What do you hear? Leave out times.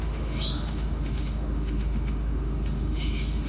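Steady high-pitched drone of insects such as crickets over a low outdoor rumble.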